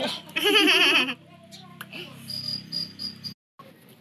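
A young child's high, wavering vocal sound without clear words for about the first second and a half, then faint room noise over a low steady hum that cuts off suddenly, leaving a brief silence.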